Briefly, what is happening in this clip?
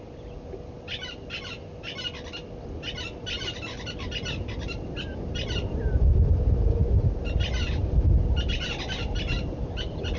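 Blacksmith lapwings calling with rapid runs of sharp, metallic 'tink' notes in two bouts.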